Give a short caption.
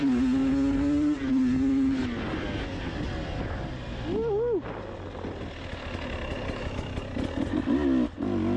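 Husqvarna TE 300 Pro two-stroke enduro engine under hard acceleration, its pitch sweeping up and holding high in four bursts of throttle.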